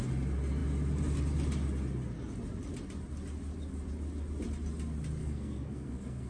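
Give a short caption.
New Flyer D40LF transit bus under way, heard from inside the cabin: the low drone of its Cummins ISL inline-six diesel with road rumble.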